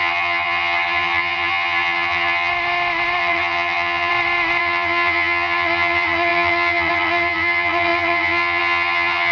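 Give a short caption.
RC flying wing's electric motor and propeller heard from a camera mounted on the airframe, whining at a steady pitch.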